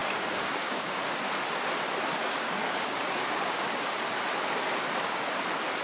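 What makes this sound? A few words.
stream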